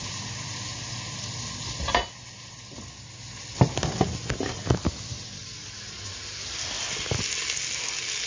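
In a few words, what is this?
frying onions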